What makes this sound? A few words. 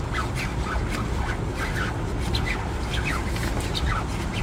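jacket fabric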